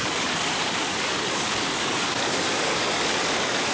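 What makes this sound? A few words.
floodwater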